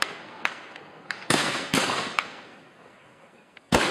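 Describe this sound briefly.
Aerial fireworks bursting overhead: a rapid run of loud bangs, each trailing off.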